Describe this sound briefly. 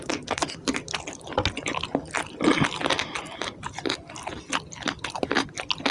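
Close-miked chewing of rice and chicken curry eaten by hand: a dense run of wet clicks, smacks and crunches.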